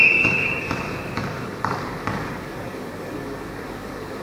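Referee's whistle blown once at the start, a single steady tone that fades over about a second. It signals the serve. Then a volleyball is bounced on the hall floor about five times, roughly twice a second, as the server readies to serve.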